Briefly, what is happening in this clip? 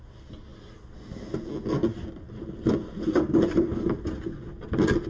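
A thin clear plastic cover sheet being handled and peeled off a plastic miniatures tray.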